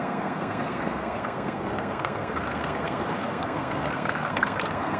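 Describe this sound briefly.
A thin stream of water from a small fountain spout trickling and splashing steadily into a pond, with a light patter of drops.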